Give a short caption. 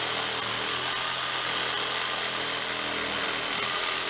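Cordless jigsaw cutting through a wooden board with a steady, loud buzz.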